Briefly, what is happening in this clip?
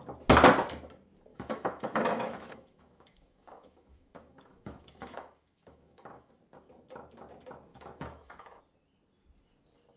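Foosball table in play: the ball is knocked and passed between the plastic men, with rods sliding and clacking, an irregular run of sharp knocks.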